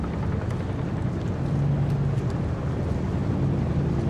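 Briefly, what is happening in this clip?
Motorboat engines running steadily under way.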